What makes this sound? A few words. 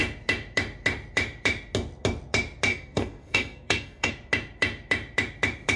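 hammer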